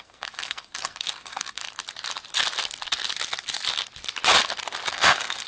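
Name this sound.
foil wrapper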